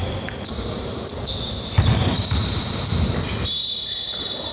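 A basketball bouncing a few times on a wooden gym floor, with the thumps bunched about two to three seconds in. Thin, high tones shift in pitch over the first few seconds, ring out through the hall, and fall away about three and a half seconds in.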